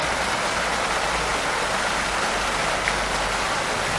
Burjasot, Valencia, España - Plaza. fuente. niños
Plaza, fuente, niños
Burjassot, Valencia, Spain, 19 April 2015, ~13:00